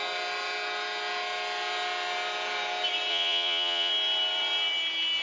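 Several steady tones held together as one sustained chord. About two and a half seconds in it changes to a different, brighter chord.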